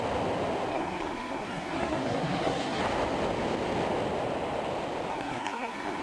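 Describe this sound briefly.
Heavy surf on a stormy sea.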